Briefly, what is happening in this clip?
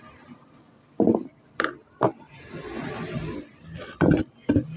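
Several sharp metallic knocks and clinks of compressor intake-valve parts being handled on a workbench.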